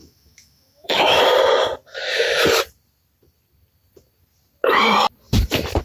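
A man breathing hard from the exertion of pushups: a long, forceful breath about half a second in, then a second shorter one. Near the end comes another hard breath, followed by several quick short puffs.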